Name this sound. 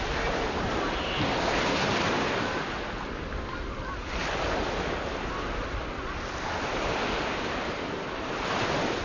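waves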